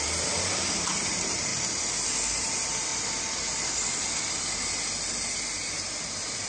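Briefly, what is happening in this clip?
Model Munich J1.30 tram running on its layout: a steady, high whirring hiss from its small electric motor and wheels on the rails.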